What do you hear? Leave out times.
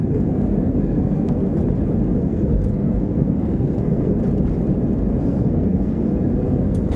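Airbus A320's jet engines at takeoff thrust heard inside the cabin during the takeoff roll: a loud, steady, deep rumble that holds level.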